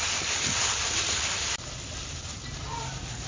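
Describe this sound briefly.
Plastic-gloved hands mixing shredded green papaya salad in a stainless-steel bowl make a steady, crackly rustling hiss.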